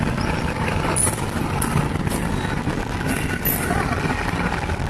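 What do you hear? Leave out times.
Steady rumble of dense city traffic, car and motorcycle engines idling and creeping along, heard from inside a car.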